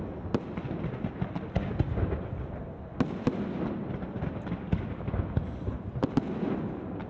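Aerial firework shells bursting in quick succession: sharp bangs about every second, over a dense, continuous background of smaller reports.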